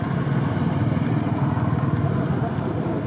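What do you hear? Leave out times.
Steady outdoor background noise of road traffic and motorbikes, with faint indistinct voices.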